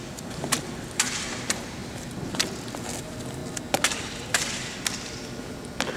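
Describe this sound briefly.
Drill rifle being spun, tossed and caught by hand.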